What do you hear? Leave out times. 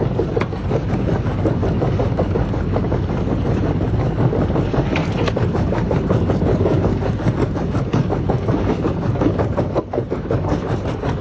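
Screencore XL Dual-Power jaw crusher running steadily under load. Its jaw crushes brick and concrete demolition rubble with continual cracking and knocking over the machine's steady hum.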